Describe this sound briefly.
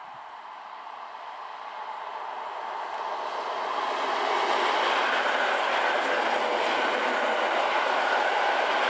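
Two coupled class EN57 electric multiple units passing by on the rails.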